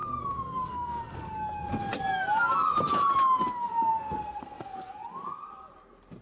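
Two police car sirens wailing, each slowly rising and falling in pitch and overlapping, loudest about halfway through and fading out near the end. A few sharp knocks sound over them midway.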